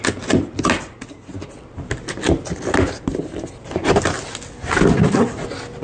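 Cardboard box being opened by hand: the top flaps pulled up and the box handled, making a string of irregular scrapes, taps and rustles.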